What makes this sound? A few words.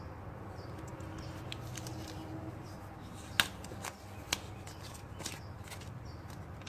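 glass jar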